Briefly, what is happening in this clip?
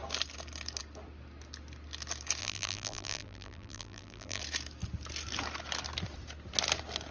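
Clear plastic polybag crinkling and rustling in irregular bursts as a packaged action figure and other bagged items are handled.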